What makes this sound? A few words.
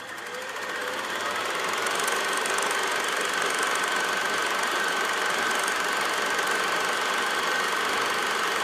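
machine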